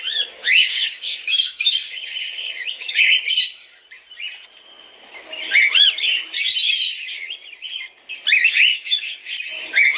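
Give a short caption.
Cockatiels chirping and calling in a near-continuous stream of short, often rising chirps, broken by a few brief lulls.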